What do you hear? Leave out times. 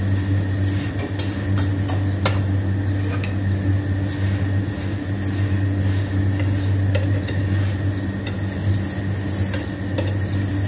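Metal tongs clicking and scraping against a nonstick frying pan as a paratha is moved and turned.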